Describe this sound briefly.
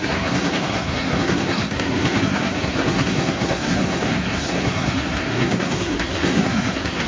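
Covered hopper cars of a freight grain train rolling past, a steady rumble and rattle with wheels clicking over the rails, and wind buffeting the microphone.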